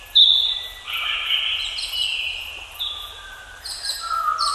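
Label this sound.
bird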